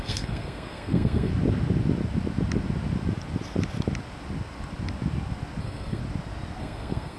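Wind buffeting the camera's microphone as an uneven low rumble, heaviest from about one to four seconds in, with the faint running noise of the departing electric train beneath it and a few light clicks.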